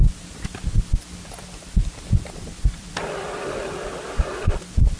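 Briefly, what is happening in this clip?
Hands working at a milling machine vise: a string of irregular low knocks and thumps as metal tools and parts are handled.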